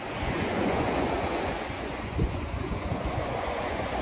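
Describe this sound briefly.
Sea waves breaking and washing up a sandy beach.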